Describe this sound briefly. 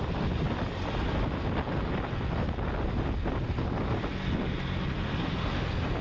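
Heavy wind rushing over the microphone at road speed over the KTM Duke 390's single-cylinder engine, as the bike slows from about 110 to 50 km/h.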